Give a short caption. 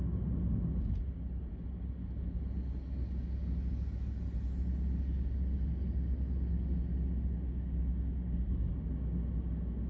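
Steady low rumble of a car driving along a highway, heard from inside the cabin: engine and tyre road noise.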